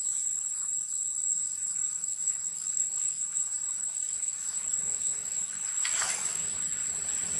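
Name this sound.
insect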